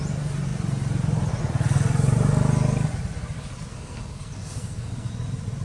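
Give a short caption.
Low engine hum of passing motor traffic.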